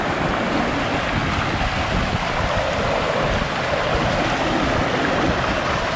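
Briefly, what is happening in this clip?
Steady rushing of a mountain stream cascading over rocks.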